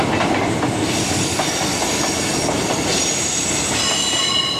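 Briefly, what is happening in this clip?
Steady electrical hum of a stopped electric train.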